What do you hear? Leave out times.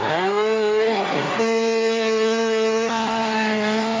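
Gas chainsaw running at high revs under load, ripping lengthwise through an oak log in a chainsaw mill with a freshly sharpened chain.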